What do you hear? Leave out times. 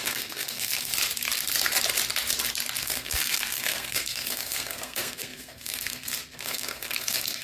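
Shiny plastic and foil candy wrappers crinkling and crackling as hands handle and squeeze them.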